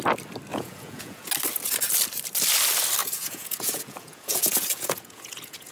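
Hands splashing and sloshing water in a small plastic bucket, with clusters of sharp splashes and a longer rush of water about three seconds in.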